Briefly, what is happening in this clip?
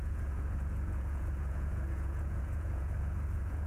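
Cessna 172's piston engine and propeller running steadily, a constant low drone heard from inside the cabin.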